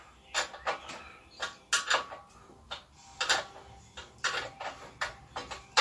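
A run of short, sharp metallic clicks and clinks, irregular, about one or two a second, from a spanner working the dome nuts on a Honda ST70's rear shock mounts.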